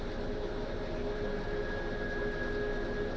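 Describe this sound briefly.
Steady mechanical hum with a faint held tone running through it.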